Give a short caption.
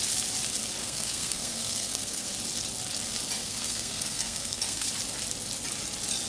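Thick Akita beef steak sizzling in its juices on a hot teppanyaki griddle, a steady searing hiss that swells louder a few times.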